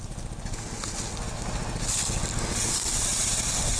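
Hay and nylon netting rustling as a coiled rope strap is pushed into a hay net on a round bale, starting about halfway in, with a couple of sharp clicks near the end, over a low steady rumble.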